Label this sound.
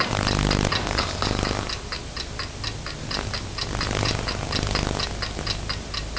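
clock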